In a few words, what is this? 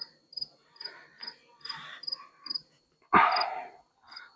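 insect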